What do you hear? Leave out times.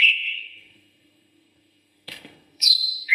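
Greater green leafbird (cucak ijo) singing.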